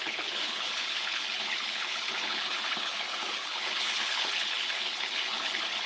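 Fish pieces shallow-frying in hot ghee in a kadhai, sizzling with a steady, even hiss. The pieces are only part-fried, a few minutes in, before they go into the curry.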